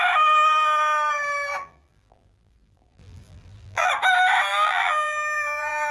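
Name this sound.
rooster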